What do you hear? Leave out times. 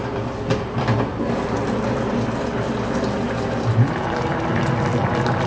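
Fish paksiw (fish in vinegar broth) simmering in a pot on an induction cooker, a steady bubbling hiss, with a few light knocks of the glass lid.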